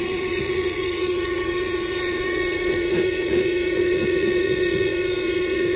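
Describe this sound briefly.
Handheld car vacuum cleaner with a flexible hose running steadily: a constant motor whine over the rush of sucked air as its nozzle is worked over the car's floor mat.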